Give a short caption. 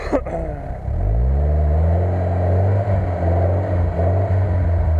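UAZ off-roader's engine revving up and down over and over as it works through deep snowy ruts.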